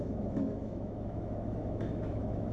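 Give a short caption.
Steady low machine drone with a hum, and a few light metal clinks from hand tools and hardware as a nut is threaded onto a mower's caster spindle.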